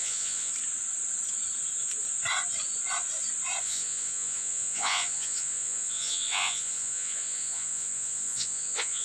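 Steady high-pitched insect chorus of the swamp forest, with a handful of short animal calls in the first half and a couple of sharp clicks near the end.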